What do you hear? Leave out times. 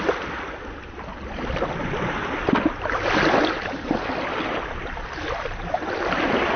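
Small, calm-sea waves lapping and washing up a pebble beach, the water hissing and crackling through the stones in uneven surges.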